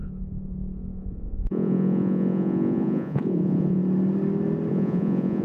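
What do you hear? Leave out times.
Competition car's engine heard from inside the car, accelerating hard and shifting up through the gears, the note climbing and dropping with each change.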